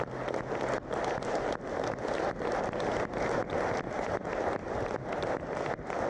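Small audience applauding, many hands clapping at an uneven rate, with the acoustic guitar's last chord fading under it in the first second.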